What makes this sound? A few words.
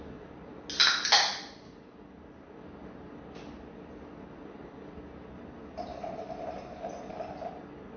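beer can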